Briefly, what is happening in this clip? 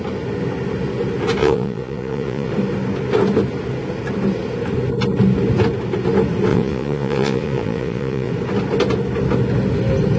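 Kobelco SK200 hydraulic excavator's diesel engine running steadily under working load.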